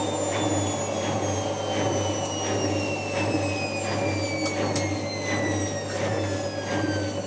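Indesit IWC6165 washing machine spinning, its motor whine falling slowly in pitch as the drum winds down, over a steady low hum with a faint regular beat a little under twice a second.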